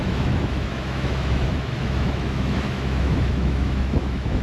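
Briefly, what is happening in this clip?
Passenger ferry under way: its engine running with a steady low drone under the rush of the churning wake, and wind buffeting the microphone.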